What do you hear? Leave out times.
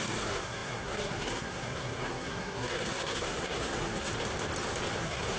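Inside a Dennis Trident 12m double-decker bus on the move: engine drone, road noise and rattling of the body, steady throughout with a few louder spells.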